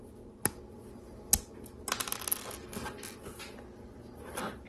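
Plastic LEGO Technic pieces clicking and clattering as they are handled: two sharp clicks about a second apart, then a short spell of light rattling.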